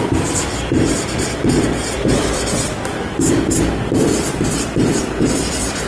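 Marker pen writing on a whiteboard: a string of about ten short strokes and taps as words are written out.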